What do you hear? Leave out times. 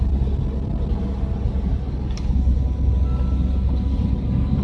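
Van engine and road noise heard from inside the cab while driving, a steady low rumble.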